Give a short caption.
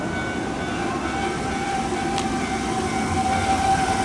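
Hanshin 8000-series electric train pulling in along the station platform, growing steadily louder as it nears, with a steady whine of several pitches over the rumble of the wheels.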